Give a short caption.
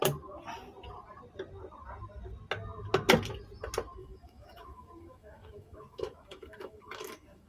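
Irregular sharp clicks and light knocks of a circuit board being unplugged and pulled out of a power amplifier chassis by hand.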